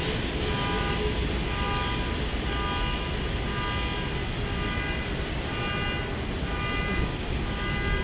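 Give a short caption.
New York City subway train approaching on an elevated IRT line: a steady low rumble, with a high-pitched tone that pulses on and off over it.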